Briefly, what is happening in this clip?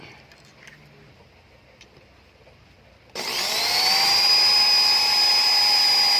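Electric drill boring rivet holes through a stainless steel patch on a bicycle frame's head tube.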